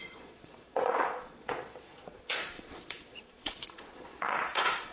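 Metal teaspoon clinking and knocking against kitchenware as seasoning is measured out: about seven separate taps, one about two and a half seconds in ringing briefly.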